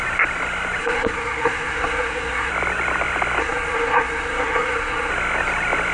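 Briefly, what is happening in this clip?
Open air-to-ground radio channel from the Apollo 17 moonwalk: a steady hiss with a faint low hum, broken by a few short clicks and pops, with no voices.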